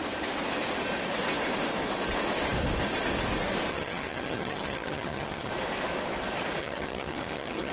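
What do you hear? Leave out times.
Freight train's boxcars and covered hoppers rolling through a road grade crossing: a steady rumble and clickety-clack of steel wheels over the rail joints and crossing.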